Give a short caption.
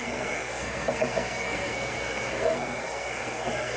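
Handheld blow dryer blowing steadily, with a couple of light clicks; it swells briefly.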